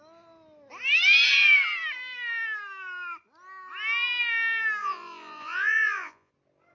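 A cat yowling in long, drawn-out meows that rise and fall in pitch: a faint one, then a loud long one, a second long one and a short last call.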